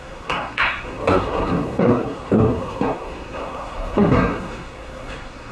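A pool shot: the cue tip strikes the cue ball, then a run of about seven sharp knocks over the next few seconds as the balls hit each other and the cushions.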